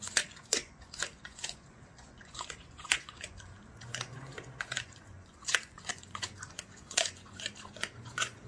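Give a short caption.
German Shepherd chewing chicken feet, the small bones crunching in sharp, irregular cracks.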